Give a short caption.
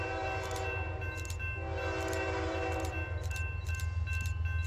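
Diesel freight locomotives sound a multi-chime air horn in a series of blasts over a low engine rumble as they approach.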